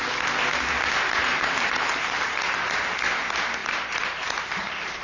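Audience applauding, many hands clapping together, the clapping thinning out near the end.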